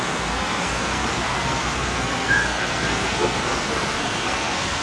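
Steady rush of city street noise, with brief faint voices about two and a half and three and a half seconds in.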